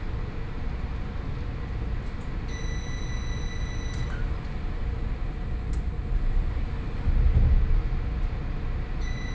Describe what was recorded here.
from Wuri Station to Chenggong Station, Binaural recordings, Zoom H4n+ Soundman OKM II